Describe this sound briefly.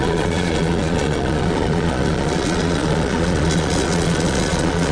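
Agmac PPA-05 colloid-mill emulsifier's electric motor starting up to a steady hum.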